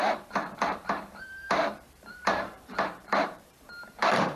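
Cordless drill with a long extension run in short trigger bursts, about two a second, with two louder bursts near the end.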